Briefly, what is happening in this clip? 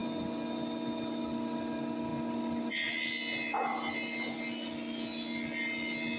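IberMac PF-400 planer running with a steady motor and cutterhead hum.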